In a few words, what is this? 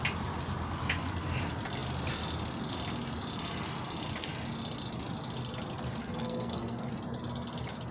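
car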